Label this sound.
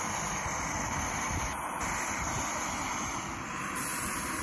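camp stove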